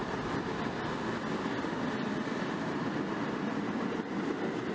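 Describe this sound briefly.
R68A subway train pulling out of the station, its motors and wheels making a loud, steady running noise.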